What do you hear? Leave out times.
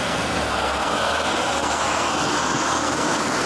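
Electric tram running along street track, its motors and steel wheels on the rails making a steady noise.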